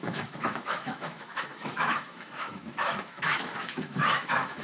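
Two dogs wrestling, panting hard in quick, irregular huffs as they grapple.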